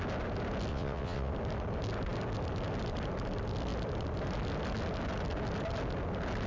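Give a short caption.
Loud, steady wind buffeting on the microphone of a bicycle-mounted camera while the bike is ridden at race speed.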